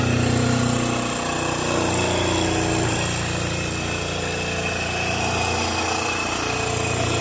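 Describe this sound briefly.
Motor-driven cup grinding wheel grinding a glass disc into a convex mirror-making tool under a jet of water coolant: a steady machine hum with a grinding hiss, its tone shifting slightly a few times where the footage is cut.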